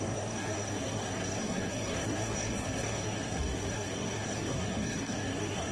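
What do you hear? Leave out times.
A steady background hum and noise, with a few light, sharp clinks of metal spoons against glass sundae bowls, one with a brief high ring.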